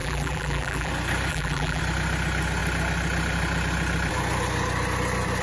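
Yanmar EF514T tractor's diesel engine running steadily as the tractor drives; the engine note shifts slightly about four seconds in.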